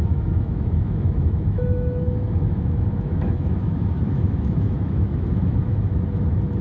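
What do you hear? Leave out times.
Airbus A320 cabin noise heard from a window seat over the wing during descent: a steady low rush of engine and airflow noise.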